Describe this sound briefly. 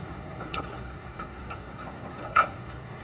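Sparse metallic clicks and clinks of hand tools and parts on a vintage Vespa's bodywork as it is assembled: a wrench on a nut, horn wiring being fitted, and a screwdriver turning the horn-grille screws.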